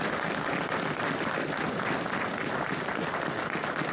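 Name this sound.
crowd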